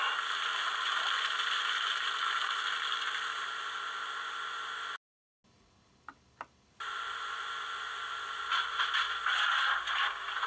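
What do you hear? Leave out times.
Fleischmann BR 86 model steam locomotive's sound decoder playing standing-locomotive sounds through its loudspeaker.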